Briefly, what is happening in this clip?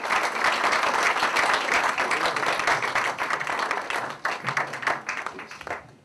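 Audience applauding in a hall.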